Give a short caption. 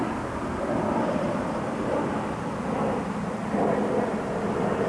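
Honey bees buzzing at the hive, a continuous dense hum of many bees that rises and falls in loudness with brief louder swells.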